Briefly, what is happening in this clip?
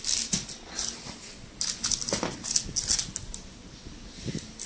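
Plastic accessory bags crinkling and rustling as they are handled, in irregular bursts, with a few dull thuds from packaging being moved about in a cardboard box.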